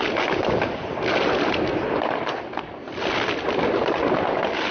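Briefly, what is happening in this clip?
Fireworks and firecrackers going off in a dense, unbroken run of overlapping bangs and crackles.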